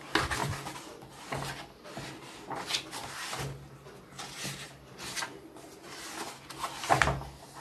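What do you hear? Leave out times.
Glossy pages of a paperback comic book being turned and handled.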